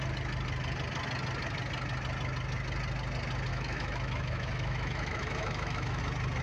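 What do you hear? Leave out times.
Fishing boat's engine running steadily, a loud, even low hum.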